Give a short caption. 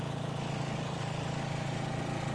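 Engine of a motorcycle-and-sidecar tricycle, heard from inside the sidecar while riding, running steadily with a loud, continuous drone.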